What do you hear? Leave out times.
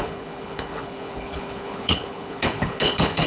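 Metal pastry blender cutting butter into flour in an enamel bowl: scattered knocks and scrapes of the blades against the bowl, over a steady low hum.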